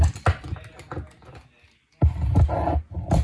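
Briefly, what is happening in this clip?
Uneven clusters of clicks, taps and light knocks as small knife parts and a hand driver are handled and set down on a workbench while a spring-loaded automatic knife is taken apart.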